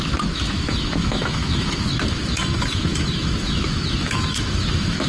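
Heavy drops tapping irregularly on a tent over a steady hiss of rain, several sharp taps a second at uneven spacing.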